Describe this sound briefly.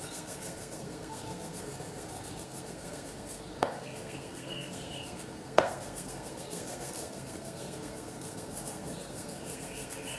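Green crayon rubbing back and forth on paper, a faint steady scratchy shading sound, with a few sharp little clicks along the way.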